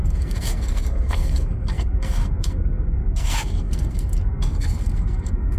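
Gritty potting soil scooped with a plastic soil scoop and poured into a ceramic pot: a run of short, scattered rustling and scraping pours.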